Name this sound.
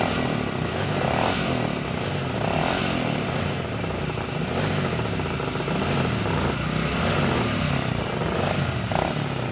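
motorcycle engine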